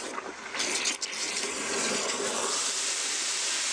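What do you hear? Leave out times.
Garden hose spray nozzle blasting water into a plastic bucket.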